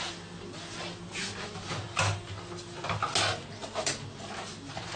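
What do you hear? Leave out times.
Wooden parts and hand tools being handled on a workbench: scattered sharp knocks and clacks, about six louder ones, over a faint steady hum.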